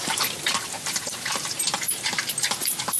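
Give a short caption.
An Airedale terrier chewing a raw chicken back: faint, irregular crunching and chomping as he breaks up the bone slowly.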